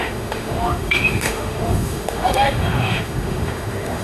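Scattered voices and calls from players and spectators at a baseball field, with two sharp knocks, one about a third of the way in and another just past halfway.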